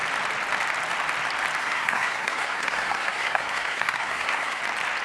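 Members of parliament applauding steadily in the plenary hall, thanking the ushers.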